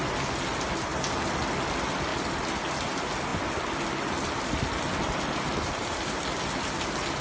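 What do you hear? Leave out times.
Heavy rain pouring down onto a paved street: a dense, steady hiss of drops hitting the ground.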